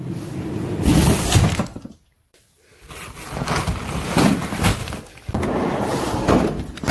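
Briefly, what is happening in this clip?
Rustling and knocking of things being handled right beside the microphone, in long stretches of scraping noise broken by several sharp thuds.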